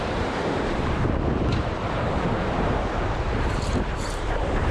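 Sea waves surging and breaking over a rocky shoreline, with wind buffeting the microphone, heard as a steady dense rush of noise.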